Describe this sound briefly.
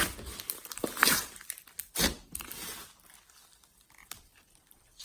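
Thick glossy slime with clay mixed in, pressed, folded and stretched by hand, giving sticky crackling and popping in bursts with short pauses between them.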